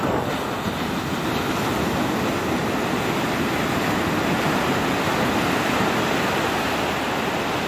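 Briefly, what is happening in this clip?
Sea surf breaking and washing up a sandy beach.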